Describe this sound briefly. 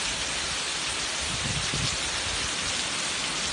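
Heavy rain falling steadily onto a paved patio and garden plants, with water streaming off a roof edge in a dense, even hiss.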